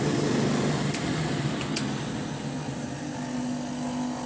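Electric shoe-finishing machine running steadily, with the rubber sole of a sneaker sanded against its abrasive drum at the start and a few light clicks in the middle. About three seconds in, a steadier motor hum from a bench grinder with a metal cone bit takes over.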